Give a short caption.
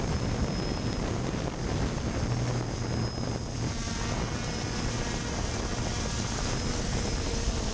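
Small multirotor drone's motors and propellers whirring loudly as heard from its onboard camera, with a steady high whine and rushing air, while it descends and sets down.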